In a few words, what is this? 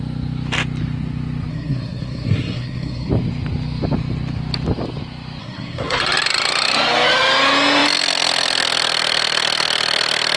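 hammer drill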